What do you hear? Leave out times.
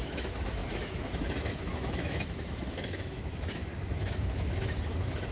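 Double-stack intermodal container train of well cars rolling past close by, loud and steady: a continuous rumble of the cars with rapid, repeated clicking and clatter of the wheels on the rails.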